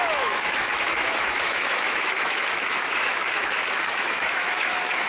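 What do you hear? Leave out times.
Audience applauding steadily after a sung piece.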